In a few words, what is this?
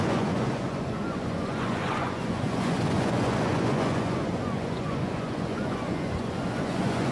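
ocean waves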